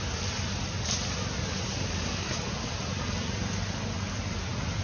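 Steady outdoor background noise with a low rumble, broken by one short sharp click about a second in.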